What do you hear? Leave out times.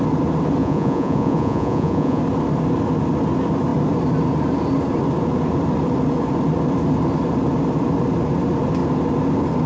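Steady cabin noise of an airliner in cruise: the drone of the engines and the rush of air past the fuselage, heard from inside the cabin.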